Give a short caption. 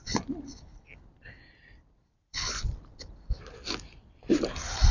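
Irregular crunching and rustling close to the microphone, coming in short uneven bursts, with two brief breaks.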